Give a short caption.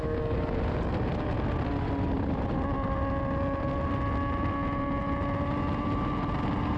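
2019 Kawasaki ZX-10RR superbike's inline-four engine at race pace, heard onboard over rushing wind. Its note climbs and falls with throttle and gear changes through the corners and straights.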